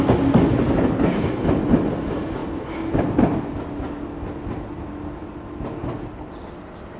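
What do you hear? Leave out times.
Electric train passing on the tracks, wheels clacking over rail joints, with a steady whine.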